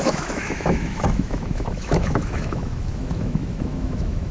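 Kayak paddle strokes: the blade splashing in the water and knocking a few times against the hull. From about one and a half seconds in, wind buffets the microphone with a steady low rumble.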